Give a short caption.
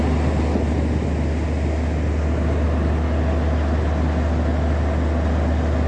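Diesel generator sets in a Garib Rath Express's power car running steadily while the train stands, a deep constant hum with a steady drone over it.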